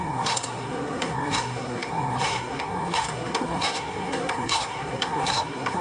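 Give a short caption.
Power hammer striking a glowing hot steel axe head in quick, uneven strings of blows, over the steady hum of the running machine.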